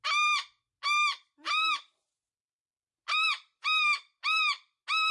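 Umbrella cockatoo screaming: seven loud, harsh calls, each rising and falling in pitch. Three come in quick succession, then after a pause of about a second, four more.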